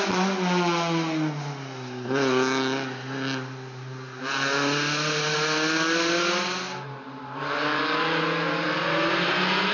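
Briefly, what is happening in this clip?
A first-generation Renault Clio's engine revs hard and drops back again and again as the car accelerates, brakes and shifts through a slalom course.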